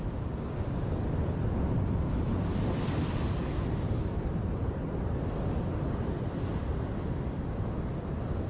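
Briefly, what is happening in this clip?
Heavy sea surf breaking against shoreline rocks, with strong wind buffeting the microphone.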